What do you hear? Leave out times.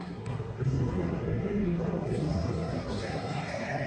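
A basketball bouncing on a hardwood gym floor amid continuous voices of players and onlookers, echoing in a large hall.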